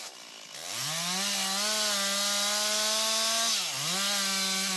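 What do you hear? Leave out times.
Chainsaw cutting into a large fir.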